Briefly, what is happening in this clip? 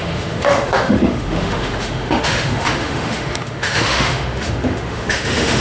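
Bottles and containers knocking and clinking as they are lifted out of the fridge door shelves and set down. Several separate knocks, with rustling and shuffling between them.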